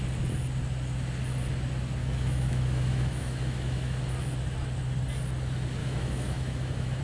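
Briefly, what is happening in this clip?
Steady low rumble of wind on the microphone, with small waves washing onto the sand.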